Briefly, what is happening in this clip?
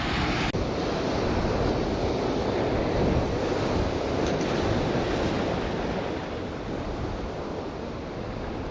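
Ocean surf breaking and foaming among shoreline rocks, a steady wash, with wind buffeting the microphone.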